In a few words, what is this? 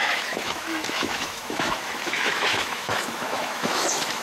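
footsteps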